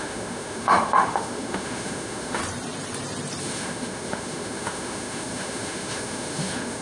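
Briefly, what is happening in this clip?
Plastic spatula scraping and stirring egg and masala in a non-stick pan.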